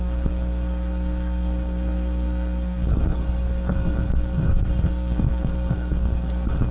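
Steady mains hum on the sound system. From about halfway through there is a run of soft knocks and rubbing as the handheld microphone is handled and passed from one person to another.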